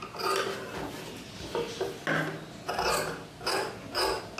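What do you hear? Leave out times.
Large tailor's scissors trimming cloth.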